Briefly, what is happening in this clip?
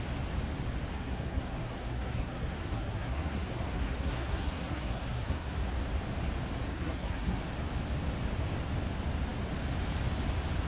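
Wind rumbling on the microphone over a steady rush of sea, heard aboard a moving ferry.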